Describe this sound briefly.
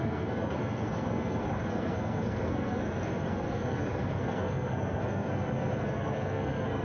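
Interior of a PAZ-32054 bus under way: the ZMZ-5234 V8 petrol engine running with steady road noise through the cabin.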